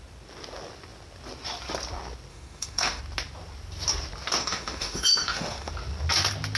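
Footsteps crunching over debris on a basement floor, with scattered clicks and crackles and a short metallic clink about five seconds in.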